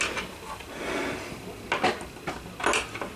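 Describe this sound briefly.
Sporadic clicks and light knocks of curtain rod hardware being fitted and adjusted by hand at the top of a window frame.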